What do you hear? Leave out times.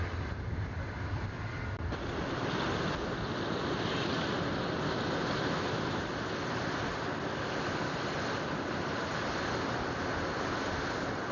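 Jet airliner engines roaring at a distance: a steady rushing noise.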